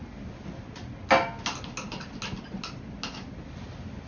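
A string of light clicks and taps, about eight in two seconds, starting a little over a second in, the first the loudest.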